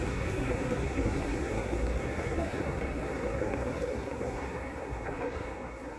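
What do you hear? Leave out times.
Tyne and Wear Metrocar train pulling away from the platform: steady running noise with a steady hum, fading gradually as it draws away.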